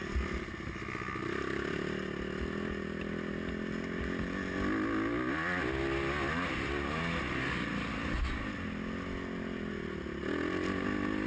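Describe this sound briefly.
Honda CRF150R's single-cylinder four-stroke engine revving up and falling back over and over as the dirt bike accelerates and eases off round a motocross track, heard close up from a camera on the bike.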